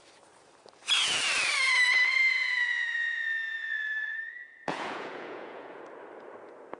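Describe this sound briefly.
A 1990s WECO Turbo-Salut salute rocket going off.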